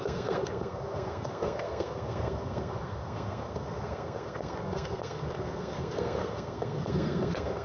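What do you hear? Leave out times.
Footsteps of a hiker walking steadily along a grass and dirt path, a rough continuous shuffle with small knocks and clicks throughout.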